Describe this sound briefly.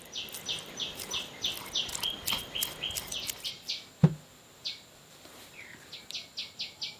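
A spoon scraping and mashing steamed pumpkin in a bowl, with three sharp knocks that are the loudest sounds. Behind it, birds chirp in quick runs of repeated high notes over a steady high whine.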